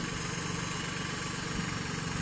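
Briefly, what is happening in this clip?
Indo Farm compact tractor's diesel engine running steadily with an even, rapid throb.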